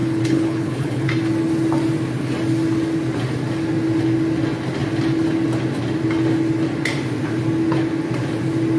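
Wooden spatula scraping and tapping against a stainless steel wok as sliced luffa and egg are stir-fried, giving a few scattered clicks. Underneath runs a steady mechanical hum, the loudest sound, pulsing about once a second.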